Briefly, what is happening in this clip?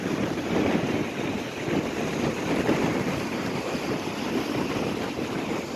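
Storm wind from a hurricane gusting hard across the microphone, over choppy bay waves sloshing and breaking against the pilings of a wooden pier. The noise swells and falls with the gusts and waves.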